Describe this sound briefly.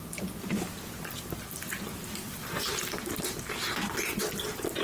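Close-miked wet chewing and lip smacking of ribeye steak, a fast, irregular run of small mouth clicks.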